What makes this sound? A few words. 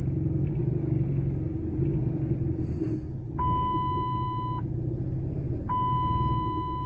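car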